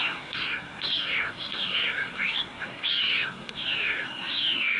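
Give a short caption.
Many high-pitched mewing squeaks from small animals: short arching and falling cries close together, some overlapping.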